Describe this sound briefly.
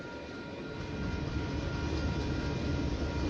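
Union Pacific manifest freight train rolling past, its wheels rumbling on the rails.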